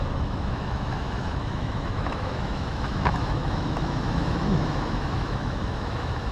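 Steady rushing wind noise over the microphone and tyre hiss from riding a bicycle on a wet road, with car traffic alongside.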